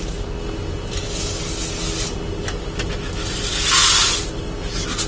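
Dry oats poured from a plastic measuring cup into a saucepan: a soft rustling hiss in a few short pours, the loudest about three and a half seconds in, with a few light clicks near the end, over a faint steady hum.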